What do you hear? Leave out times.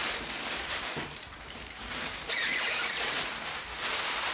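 Clear plastic packaging bag crinkling and rustling in close-up as a new printer is pulled free of it, with scattered small knocks and squeaks from the polystyrene foam packing blocks.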